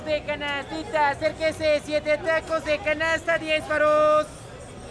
de Mayo, Centro histórico de Puebla, Puebla, Pue., Mexique - Calle 5 de Mayo - Puebla
Puebla (Mexique)
Rue 5 de Mayo
d'innombrables marchands ambulants. - extrait